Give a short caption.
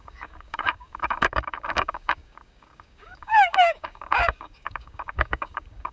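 Tandem paraglider launch: wind buffeting the microphone, harness straps and clips rattling and the wing's fabric rustling as it fills overhead.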